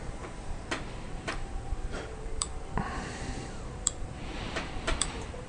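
Metal dental instruments clicking against one another and against the crowns: an explorer and mouth mirror at the screw-access holes of an implant bridge. There are about eight scattered sharp clicks, a few with a brief high metallic ring.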